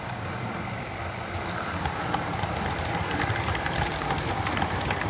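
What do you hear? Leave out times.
Bachmann OO-gauge Class 37 model locomotives running past on track, the motor hum and the clicking of wheels over the rail joints growing louder as they come close.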